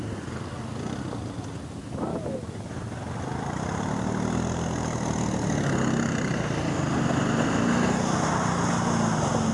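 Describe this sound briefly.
ATV engines running as the quads ride through a muddy bog trail.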